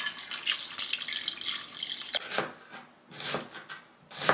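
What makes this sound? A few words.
tap water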